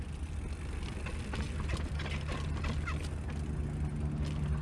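Brusko Kalis full-suspension mountain bike running down a rough dirt trail: a constant rumble of wind and tyres with scattered clicks and rattles from the bike over the bumps, and a steady hum joining about two seconds in. The rattling comes from a fork and rear shock that the rider finds somewhat noisy.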